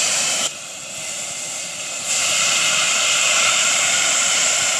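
Water poured into a hot metal pot of vegetables frying in butter, hissing and sizzling as it hits and turns to steam. A short burst of hiss at the start, then a longer, louder one from about two seconds in.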